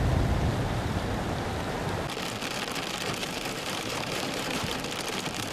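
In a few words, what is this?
rain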